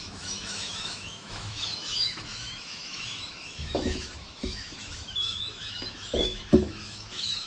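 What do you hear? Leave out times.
Small birds chirping throughout.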